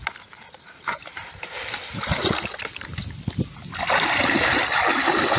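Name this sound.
water splashing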